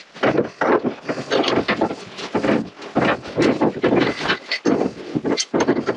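Irregular knocking, rattling and scraping as hands and a tool work on the faucet's threaded nipple and fittings under a kitchen sink, trying to get it off.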